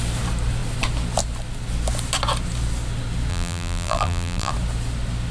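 Light clicks and knocks, about six scattered through, as watches and their boxes are handled and moved about on a table, over a steady low hum.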